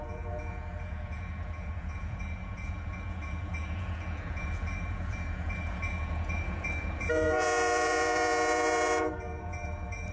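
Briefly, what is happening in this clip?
Approaching diesel freight locomotives of the Great Lakes Central Railroad: a steady low engine rumble that grows as the train nears.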